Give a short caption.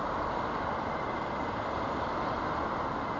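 Two Class 37 diesel-electric locomotives idling with a steady rumble and a faint thin high whistle.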